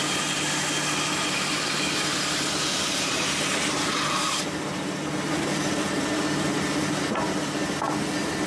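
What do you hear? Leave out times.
Band saw running and cutting through a thick log round, sawing out a round blank for a mortar: a steady whine with hiss.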